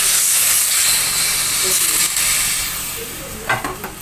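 Water poured into a hot steel kadai of frying crab masala: a loud sizzle and hiss of steam that dies away over about three seconds. A short knock comes near the end.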